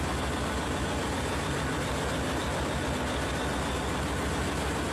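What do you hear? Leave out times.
Heavy mining machinery running steadily: a large haul truck's diesel engine idling while a Cat 7495 electric rope shovel loads it.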